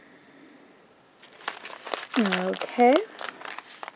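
Plastic sample sachet crinkling as it is handled and set down, starting about one and a half seconds in as a run of sharp crackles. Two short wordless vocal sounds come in the middle of it.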